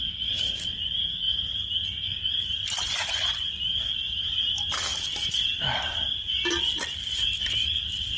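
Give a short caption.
Steady high-pitched chorus of frogs, with several short clicks and scrapes of gear being handled scattered through it.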